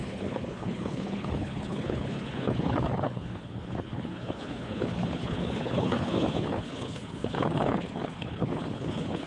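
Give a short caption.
JCB 3CX backhoe loader's four-cylinder diesel engine running steadily as the machine drives forward.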